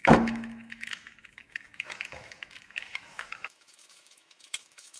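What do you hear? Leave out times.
Metal tools and parts clinking and clanking in irregular knocks and rattles as a vehicle is being dismantled.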